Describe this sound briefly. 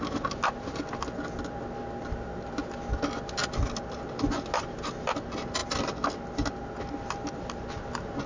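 Irregular small clicks and clinks of rotary wafer-switch parts and wire-ended resistors being handled and pried apart by hand, over a faint steady hum.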